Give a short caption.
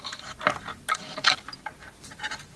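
Small metal hardware being worked on a sheet-metal amplifier chassis.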